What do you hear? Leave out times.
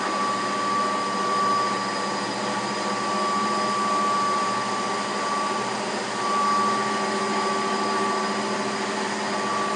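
Plastic film granulating (pelletizing) line running: electric motors and machinery giving a steady drone with a constant high whine.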